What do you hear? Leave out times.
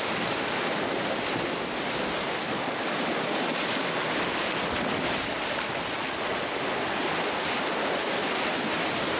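Sea water rushing and splashing steadily along a sailing catamaran's bow and hulls under way, with wind buffeting the microphone.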